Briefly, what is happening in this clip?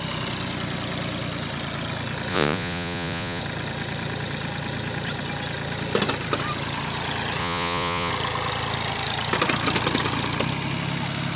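Fiat 480 Special tractor's three-cylinder diesel engine running steadily.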